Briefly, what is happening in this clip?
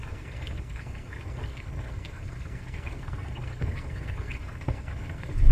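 Miele front-loading washing machine during a wash cycle: a steady low hum with water trickling in.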